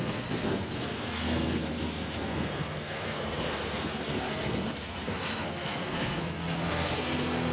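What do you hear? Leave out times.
Canadair water bomber flying low overhead.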